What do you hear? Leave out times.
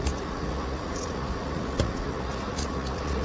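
A few sharp computer mouse clicks over a steady low background rumble and hiss.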